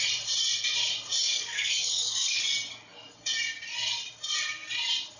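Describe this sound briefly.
Slotted metal spatula scraping and stirring around a wok with a little oil, in quick repeated strokes.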